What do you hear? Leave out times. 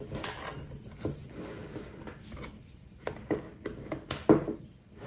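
Handling noise from the plastic panels of a flat-pack UV curing box as small plastic retaining rings are pushed onto the panel tabs. There are a few sharp plastic clicks and taps.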